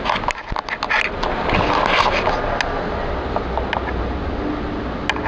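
Handling noise from a handheld camera being moved about: irregular rustling, scraping and small knocks against the microphone.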